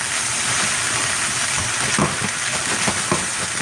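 Okra, broccoli, saltfish and shrimp sizzling as they stir-fry in a nonstick frying pan. A spatula knocks against the pan three times in the second half as the food is stirred.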